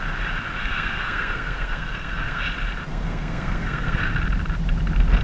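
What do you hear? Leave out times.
Paraglider in flight: wind rushing over the camera microphone.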